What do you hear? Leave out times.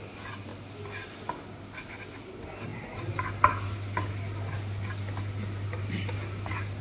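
Chopped vegetables sizzling in hot oil in a small nonstick wok while a plastic spatula stirs and scrapes them, with sharp taps of the spatula on the pan.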